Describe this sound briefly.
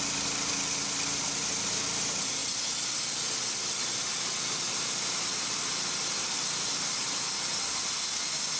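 Logmaster LM1 portable bandsaw mill running on its gasoline engine, the band blade sawing lengthwise through a pine log.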